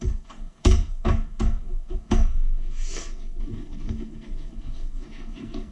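Socket and torque wrench working the connecting-rod cap bolts loose on a Kohler K301 single-cylinder engine: a few sharp metal clinks in the first two and a half seconds, then a run of lighter, quick clicking.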